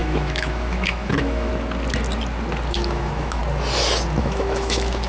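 Close-miked mouth sounds of a man eating spicy noodles: chewing with sharp wet lip smacks every second or so, and a short slurp about four seconds in as noodles are drawn into the mouth.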